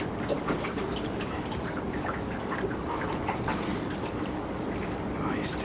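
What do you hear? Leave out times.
Steady water noise against a small aluminium fishing boat's hull, with scattered light clicks and knocks.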